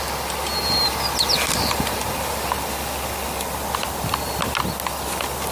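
Irregular sharp clacks of a passing Amtrak California bilevel passenger train's wheels running over rail joints and switches, in two loose clusters, over a low steady hum.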